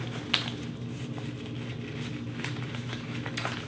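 Resistance mini bands being pushed and stuffed into a small cloth pouch: soft rustling and handling noise, with one sharp click about half a second in, over a faint steady hum.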